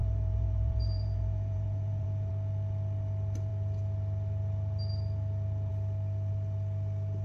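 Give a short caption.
Steady electrical hum with a constant mid-pitched tone, like bench equipment running.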